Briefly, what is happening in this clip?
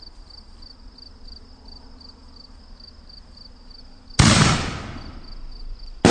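Consumer fireworks artillery shell (Hog Wild Venom Artillery) bursting overhead.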